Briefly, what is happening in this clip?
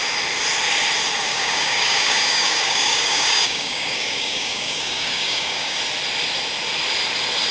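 Eurofighter Typhoon jets' twin EJ200 turbofan engines running: steady jet engine noise with a high turbine whine on top.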